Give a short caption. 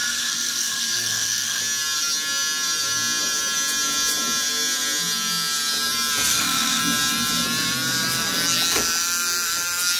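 Electric hair clippers running steadily, their pitch dipping briefly several times as the blades cut through long hair.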